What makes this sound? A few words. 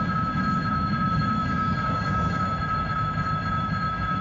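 freight train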